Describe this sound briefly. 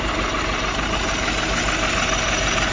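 Diesel tractor engine running.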